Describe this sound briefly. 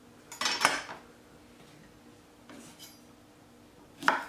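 Chef's knife cutting small zucchini on a wooden cutting board.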